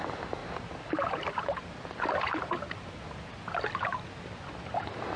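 Hooked fish splashing and thrashing at the water's surface beside a kayak during the fight, in several short irregular bursts of splashing.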